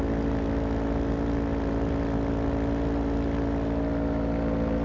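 Paramotor engine and propeller running at a steady throttle in flight: a constant, loud drone that holds one pitch throughout.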